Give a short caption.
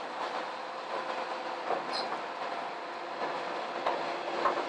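Sawmill breaking-down saw, a large circular saw, running steadily and cutting through a log on its rattling steel carriage.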